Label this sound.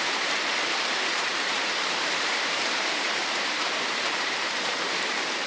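hail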